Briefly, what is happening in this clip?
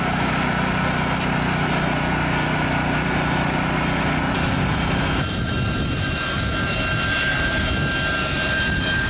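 Jet airliner landing: a steady jet engine rush grows as it approaches.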